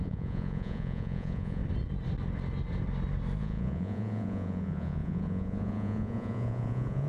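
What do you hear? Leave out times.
2007 Yamaha R6's inline-four through a Leo Vince aftermarket exhaust, heard from the bike while riding, over steady wind rush.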